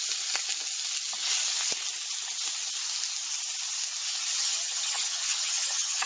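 Garlic, onion and tomato sizzling steadily in a hot wok as they are sautéed and stirred with a wooden spoon, with a few light knocks of the spoon against the pan.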